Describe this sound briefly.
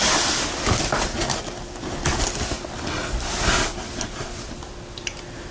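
A large cardboard shipping box being handled and moved close to the microphone.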